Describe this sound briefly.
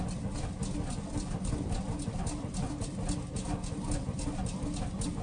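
Vintage stationary engine running steadily with a fast, even beat.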